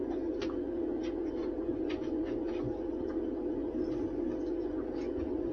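A steady humming drone of two held tones, with faint, irregular light clicks scattered through it as fingers handle a small gold specimen.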